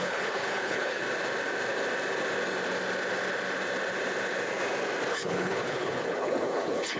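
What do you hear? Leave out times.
Throttle-body-injected Dodge van engine running with its air filter removed while water is sprayed into the open throttle body to burn off carbon, with short hisses from the spray bottle.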